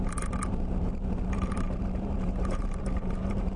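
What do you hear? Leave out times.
A car driving, with a low engine and road rumble. The engine note climbs in steps as the car accelerates through the gears.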